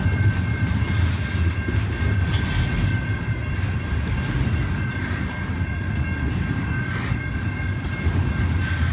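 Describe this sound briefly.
Double-stack intermodal well cars rolling past close by: a steady heavy rumble of steel wheels on rail, with clicks and clacks over the joints. A steady high ringing tone runs underneath throughout.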